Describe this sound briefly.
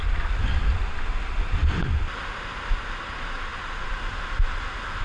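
Canyon waterfall and plunge pool.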